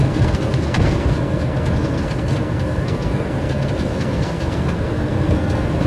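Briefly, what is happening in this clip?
Cab noise of a Fiat Ducato-based motorhome driving slowly: the diesel engine and tyres give a steady low rumble, with occasional knocks and rattles from the cab and coachwork over bumps in the road.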